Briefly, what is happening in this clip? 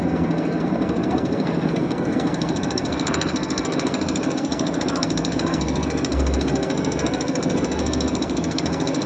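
Motorboat engine running steadily, heard from on board.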